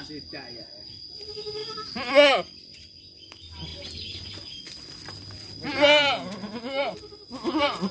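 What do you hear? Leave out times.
Goats bleating.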